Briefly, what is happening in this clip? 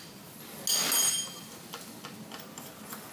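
Spanner and steel parts of a lathe's compound slide clicking and clinking in quick succession as its hold-down nuts are undone.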